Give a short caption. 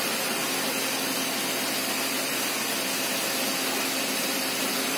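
Ferraro felt-type open width compactor and the textile-mill machinery around it running: a loud, steady rushing din with faint constant hums underneath.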